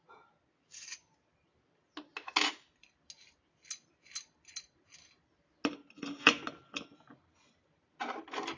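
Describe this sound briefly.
Bearing puller being fitted to a ceiling fan's end-cover bearing and its T-handles turned. Irregular metal clinks, scrapes and rubbing.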